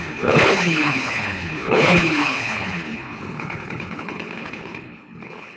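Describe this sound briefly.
Yamaha SS110 two-stroke engine, fitted with a Kawasaki Ninja reed valve, revved in three sharp throttle blips, each dropping back in pitch.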